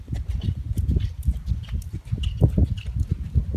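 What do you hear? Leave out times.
Hoofbeats of a horse cantering on a longe line over sand footing.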